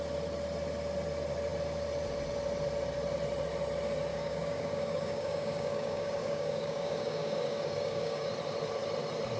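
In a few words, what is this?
vacuum cleaner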